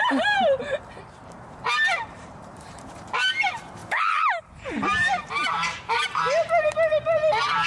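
Domestic white geese honking, a run of repeated calls in several bursts that run almost without a break over the last few seconds.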